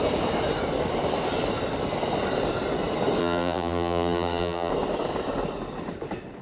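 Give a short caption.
Locomotive horn of an Amtrak passenger train blowing for a grade crossing.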